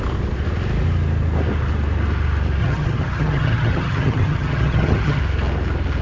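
Motorcycle engine running steadily while being ridden, getting louder about a second in and holding its pitch.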